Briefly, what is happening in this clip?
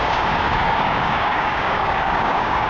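Steady traffic noise from cars on a multi-lane road, with an REM electric light-metro train (Alstom Metropolis) running on the track beside it.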